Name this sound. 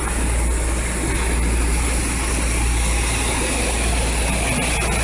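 aircraft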